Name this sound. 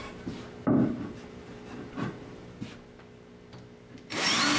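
drill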